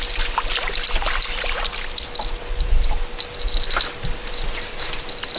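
Water lapping and splashing against a boat hull, over a low rumble of wind on the microphone, with many light scattered ticks and clicks.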